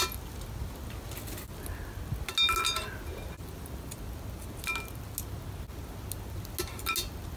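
Metal tongs clinking against the cast-iron lid of a Petromax FT3 Dutch oven as hot coals are set on it: several sharp clinks with a brief ring, the loudest about two and a half seconds in.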